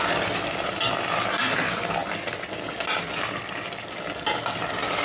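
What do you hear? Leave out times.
A spoon stirring thick mbika (ground pumpkin-seed) sauce in a stainless steel stockpot, knocking against the side of the pot about half a dozen times over a steady sizzle of the sauce cooking.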